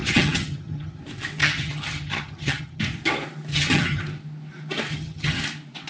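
A man doing burpees barefoot on an exercise mat: irregular thuds and slaps of hands and feet landing, about one or two a second, over a steady low hum.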